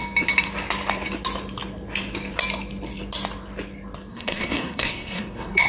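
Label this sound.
spoon and bowl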